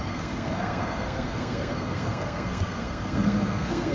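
Steady whir and hiss of a running air-cooled 300 W pulse laser cleaning machine's cooling fans, with the laser not firing.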